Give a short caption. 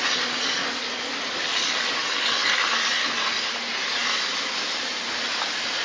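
ČSD steam tank locomotive 354.1217 hissing steam steadily while it stands on a turning depot turntable.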